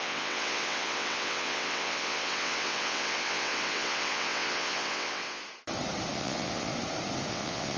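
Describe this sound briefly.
River rapids rushing over flat rock ledges: a steady, full rush of white water.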